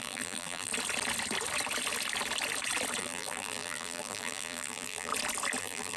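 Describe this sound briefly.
Water pouring and splashing steadily into a small garden fish pond, a constant gushing trickle full of small splashes.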